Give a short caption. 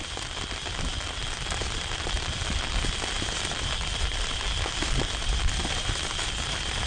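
Steady heavy rain falling on a tarp shelter and the surrounding grass and leaves, with single drops ticking sharply through the hiss.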